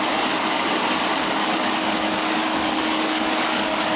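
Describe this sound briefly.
Peterbilt 320 garbage truck's diesel engine running steadily while the Leach 2R2 rear-loader body's hydraulics hold a 4-yard dumpster tipped over the hopper.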